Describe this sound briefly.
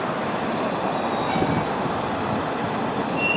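Fire engine pulling out of its station bay, its diesel engine running with the brakes squealing in repeated high-pitched tones as it creeps forward.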